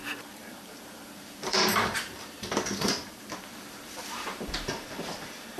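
Handling noise from a foam board panel and PVC frame being moved: a sharp knock about one and a half seconds in, then softer clicks and rustles.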